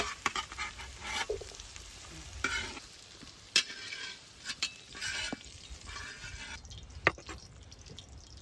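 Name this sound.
frying food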